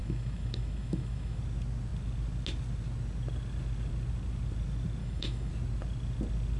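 Sharp light clicks from painting work: two clear ones about two and a half seconds apart, with a couple of fainter ticks before them, over a faint steady room hum.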